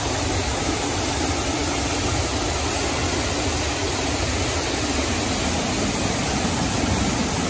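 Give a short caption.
Hiji Falls crashing into its plunge pool: a steady rushing noise of falling water.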